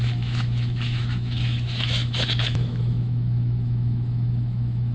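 Gloved hands wiping and handling a motorcycle rear brake caliper with a rag: light rustling and small clicks for about the first three seconds, then only a steady low hum.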